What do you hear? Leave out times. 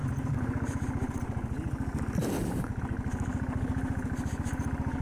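A small vehicle's engine running at a steady, even beat while driving over a rough off-road track.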